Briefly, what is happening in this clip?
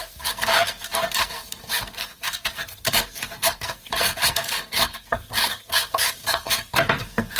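Hands handling a grimy Briggs & Stratton push-to-prime carburettor and fuel tank assembly.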